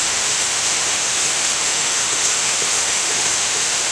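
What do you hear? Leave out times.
Steady rain falling on maple leaves, an even hiss.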